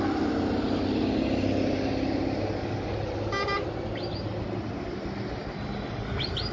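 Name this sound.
truck horn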